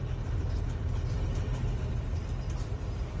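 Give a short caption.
Steady engine and road rumble of a vehicle moving along a highway.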